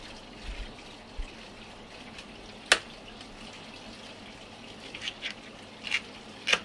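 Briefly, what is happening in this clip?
Cleaver chopping on a thick wooden chopping block, splitting giant river prawns.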